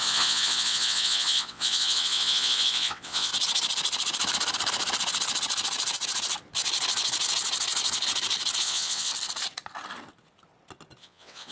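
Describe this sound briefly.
Steel of a cleaver blade being sanded in long, steady abrasive passes.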